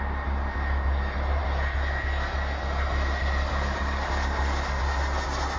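Airbus A319's CFM56 turbofan engines on landing approach: a steady jet roar with a deep rumble beneath and a steady high whine running through it.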